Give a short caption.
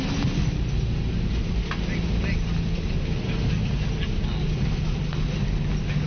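Airliner cabin noise while the plane rolls on the ground after landing: a steady low rumble of engines and wheels with a humming tone.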